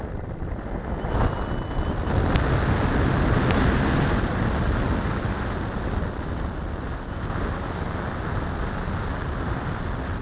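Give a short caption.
Engine of a large radio-controlled model airplane heard from a camera on board, mixed with rushing wind on the microphone.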